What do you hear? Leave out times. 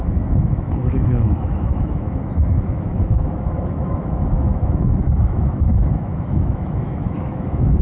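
Wind buffeting a handheld phone's microphone: an uneven low rumble that swells and falls.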